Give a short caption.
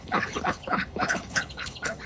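Ducks quacking and chattering in quick runs of short calls, coming in several clusters with brief lulls between.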